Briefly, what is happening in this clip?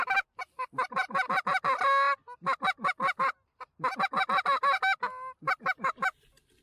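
Canada geese honking and clucking in fast, loud runs of repeated calls, the sound of a flock being worked in to decoys.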